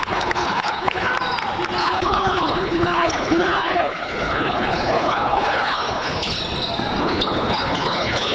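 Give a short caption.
Many overlapping voices of spectators echoing through a gym during a basketball game. A basketball bounces on the hardwood court.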